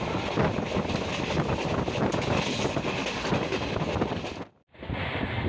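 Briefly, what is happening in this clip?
Express train coaches running at high speed, wheels rumbling and clattering over the rails, heard at an open coach door.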